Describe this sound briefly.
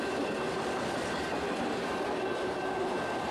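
Autorack freight cars of a long CSX manifest train rolling past close by: a steady clatter of steel wheels on jointed rail, with a thin, steady high squeal from the wheels running through it.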